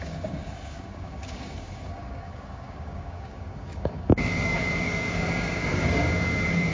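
Low rumbling noise, then a sharp click about four and a half seconds in and the steady hum of factory machinery with a high, even whine.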